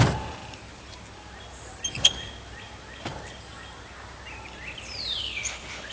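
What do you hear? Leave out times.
Metal flagpole being worked loose and lowered: a few sharp metallic clinks and taps, two falling squeaks.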